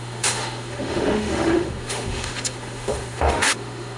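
Wire live-animal trap being handled: rustling and a few light clicks, then a louder double metal clank a little over three seconds in.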